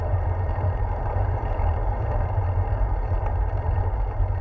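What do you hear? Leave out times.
Steady low rumble of wind and road noise picked up by a handlebar-mounted action camera on a bicycle rolling along a paved path.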